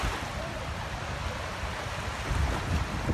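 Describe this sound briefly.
Small wind-driven lake waves breaking and washing onto a sandy shore in a steady wash, with wind gusting on the microphone.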